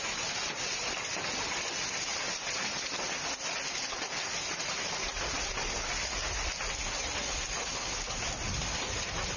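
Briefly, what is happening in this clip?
Hailstorm with heavy rain: a steady hiss of rain with many small hailstone hits on bare ground.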